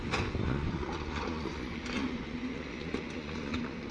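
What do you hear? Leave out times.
JCB tracked excavator's diesel engine running steadily under load as it digs and loads rock and soil into a dump truck.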